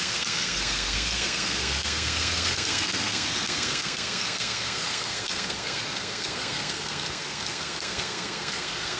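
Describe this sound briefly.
HO scale Bachmann SD45 model diesel locomotive running on sectional track, a steady high whir from its motor and wheels with faint clicks as it rolls over the rail joints.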